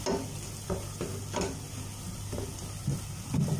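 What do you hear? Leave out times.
Chopped onions with crushed ginger and garlic frying in oil in a stainless steel pan, sizzling steadily, being sautéed until the raw smell of the ginger and garlic cooks off.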